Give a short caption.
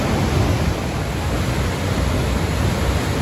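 Loud, steady rush of water from a waterfall and a fast, swollen muddy river.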